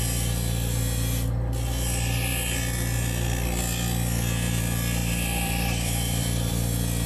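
Bench grinder's electric motor running with a steady hum while a dull steel kitchen knife is pressed against the spinning grinding wheel, giving a grinding hiss that breaks off briefly about one and a half seconds in.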